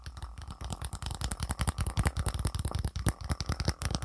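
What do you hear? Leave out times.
Fingernails tapping and scratching on a cardboard tarot deck box (the Cosmic Tarot), held close to the microphone.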